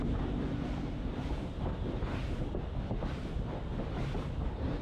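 Train running on the rails: a steady rumble with irregular clanks and clatter.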